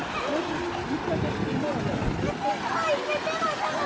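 Busy swimming-pool ambience: many voices of swimmers and sunbathers chattering and calling over one another, over the steady splash of a water-spout fountain pouring into the pool. A low rumble joins in the middle.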